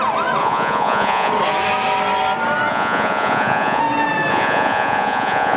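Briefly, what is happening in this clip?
Several fire truck sirens sounding at once.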